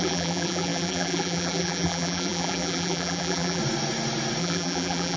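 Steady, even hiss with a faint low hum underneath, unchanging throughout, with no distinct clicks or knocks.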